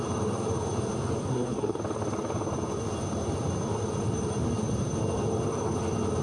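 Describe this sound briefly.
Aérospatiale SA 315B Lama helicopter's Turbomeca Artouste turboshaft engine and rotor running, a steady high turbine whine over continuous rotor and engine noise.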